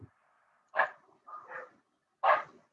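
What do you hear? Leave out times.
A dog barking.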